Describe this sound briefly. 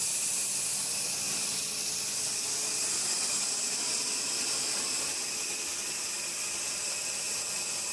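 Small cotton-ginning machine running steadily, separating lint from seed: a constant loud mechanical noise with a steady high whine and hiss.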